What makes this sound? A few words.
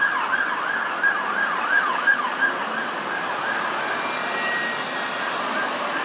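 ambulance siren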